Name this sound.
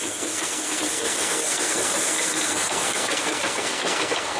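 steam train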